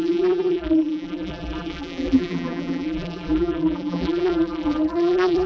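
Motors and propellers of an eight-motor X8 FPV quadcopter, heard from its onboard camera: a steady whine whose pitch rises and falls with the throttle.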